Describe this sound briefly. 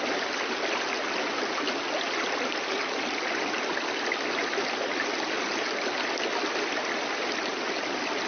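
A brook flowing steadily: an even, unbroken rush and babble of running water.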